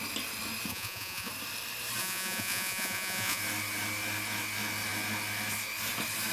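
Pendant drill (flexible-shaft motor) running steadily, a constant high whine over a low hum, as its small white nylon brush buffs a metal pendant's jump ring and top loop.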